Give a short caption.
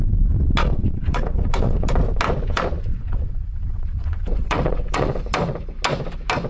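Hand saw cutting through wooden boards in repeated back-and-forth strokes.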